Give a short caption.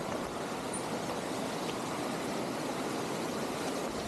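Mountain bike rolling down a dirt trail: a steady rumble of tyres on the ground and the bike rattling over roots and rocks, with a few light clicks.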